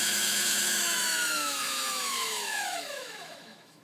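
Belt-driven spindle of a CNC-converted Grizzly G0704 milling machine: a steady whine with hiss, then about a second in it winds down, its pitch falling until it dies away near the end. This is the spindle stopping at the end of a machining run.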